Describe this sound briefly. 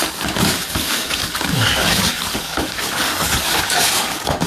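Stiff brown wrapping paper rustling and crinkling as it is unfolded from around metal legs, with a couple of sharp clicks.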